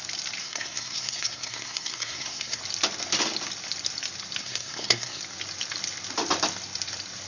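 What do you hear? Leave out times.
Potato sticks frying in hot oil in a frying pan.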